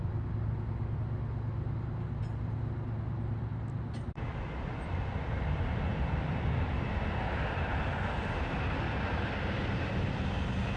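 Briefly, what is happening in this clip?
Boeing 747-400's four jet engines at takeoff thrust.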